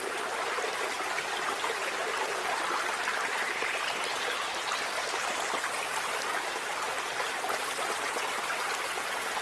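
A field recording of running water, a steady hiss, played back through an equalizer whose narrow boost sweeps slowly upward from the low mids to the very top. A brighter band rises in pitch through the hiss, and near the end the boosted highs sound pretty sizzly.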